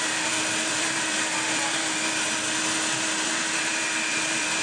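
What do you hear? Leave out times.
Benchtop bandsaw running with a steady hum while it cuts a piece of G-10 fiberglass.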